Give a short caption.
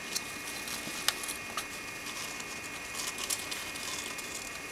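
Light rustling and scattered small clicks of small pet rodents moving about in wood-shaving bedding in a wire cage, over a faint steady high whine.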